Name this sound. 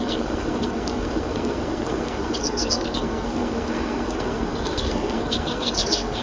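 redpoll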